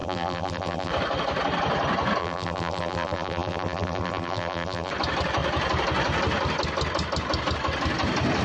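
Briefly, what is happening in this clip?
Yanmar TS230H single-cylinder diesel engine running steadily with a rapid, even knock of its firing strokes, driving a YMM 20 rice huller.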